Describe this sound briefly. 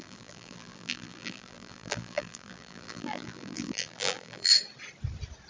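A fork pricking raw shortcrust tart dough in its pan, its tines going through to the pan in faint, irregular clicks and taps.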